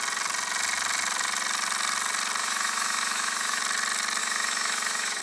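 Wilesco D5 toy steam engine running steadily, its oscillating cylinder beating rapidly with hissing exhaust steam and mechanical clatter as the flywheel spins. The sound cuts off near the end.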